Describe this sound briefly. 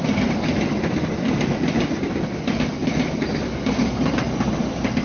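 Indonesian KAI passenger train passing close by.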